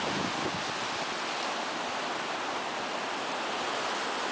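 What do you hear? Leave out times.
Sea surf breaking and washing over shoreline rocks: a steady rush of foaming water.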